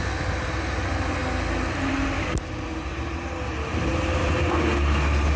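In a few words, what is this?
truck engine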